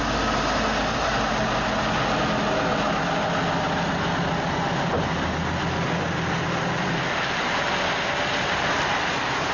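Diesel engine of a heavy-haulage prime mover running steadily as the truck slowly pulls an oversize low-loader past. Tyre and road noise sit under the engine hum.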